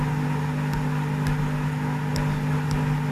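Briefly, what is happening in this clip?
Steady low machine hum in the room.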